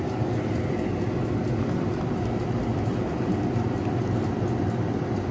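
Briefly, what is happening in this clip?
Countertop glass-bowl convection oven running with a steady hum while a chicken cooks inside.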